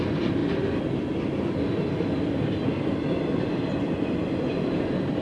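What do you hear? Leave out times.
Freight cars rolling past close by: a steady rumble of steel wheels on rail.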